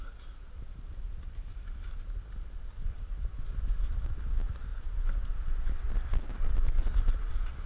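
Wind buffeting the camera microphone, a low rumble with occasional handling knocks, getting louder about halfway through.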